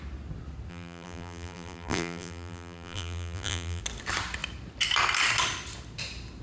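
Clear blue store-bought slime being peeled off plastic and squeezed in the fingers, giving a sharp click about one and a half seconds in, then bouts of crackling and popping as air is pressed out, loudest a little past the middle.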